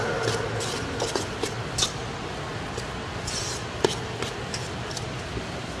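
A metal spoon scraping and clicking irregularly against a stainless steel mixing bowl as a thick ground-meat mixture is stirred, with a sharper click about four seconds in.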